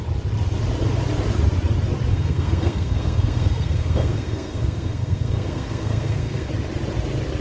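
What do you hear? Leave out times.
Motorbike engine running steadily while riding, with wind rumbling on the microphone and other motorbikes in the traffic around.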